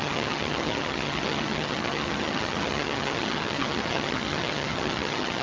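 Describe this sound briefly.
Steady rush of running water.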